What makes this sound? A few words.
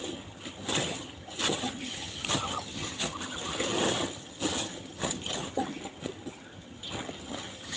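machete chopping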